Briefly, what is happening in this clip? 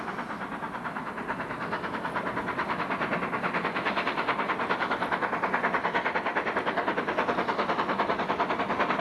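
BR Standard Class 7 steam locomotive 70000 Britannia approaching under steam.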